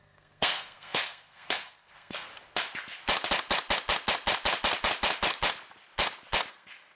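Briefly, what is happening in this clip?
Gunfire.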